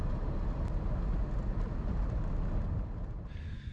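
Steady road and engine noise of a semi-truck driving at highway speed, heard from the cab. It fades down over the last second as the noise drops away, leaving a low engine hum.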